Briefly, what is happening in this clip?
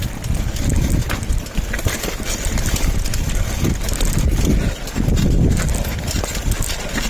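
Uneven low thumps and rumble on a handheld phone's microphone as it is carried along a rocky dirt trail.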